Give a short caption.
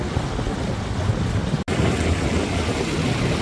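Pontoon boat under way.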